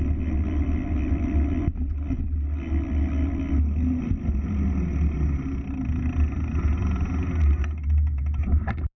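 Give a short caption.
Wind buffeting an action camera's microphone, with a heavy, steady rumble, while a mountain bike is ridden along a paved finish straight.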